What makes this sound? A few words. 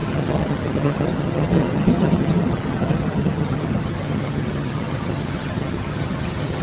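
thunderstorm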